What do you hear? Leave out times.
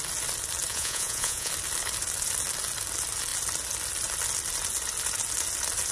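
Bánh xèo (Vietnamese rice-flour pancake) sizzling steadily in hot oil as its underside fries crisp.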